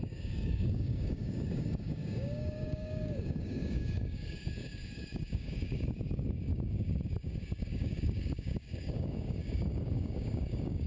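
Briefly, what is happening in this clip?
Loud wind rushing and buffeting over a hand-held GoPro's microphone as the rider speeds down a long, fast zipline.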